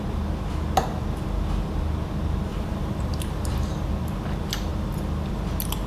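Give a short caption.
A steady low hum with scattered light clicks.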